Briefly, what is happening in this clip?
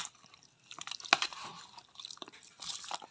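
Raw fish and chopped vegetables being tossed together with a spoon in a bowl: irregular wet crunches, squelches and sharp clicks.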